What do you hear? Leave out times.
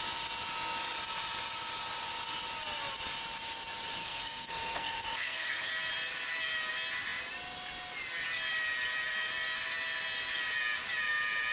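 A band saw runs and cuts through a curved wooden board, slicing it into thin curved strips along pencil lines.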